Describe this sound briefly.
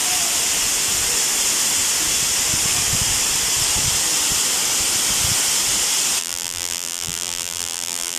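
Thaandi waterfall's falling water: a steady rushing hiss that stays even throughout.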